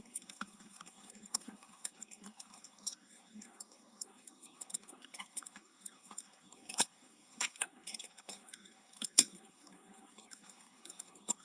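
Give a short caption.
Irregular small clicks and taps of plastic and metal parts as a hand blender's electric motor is taken apart by hand.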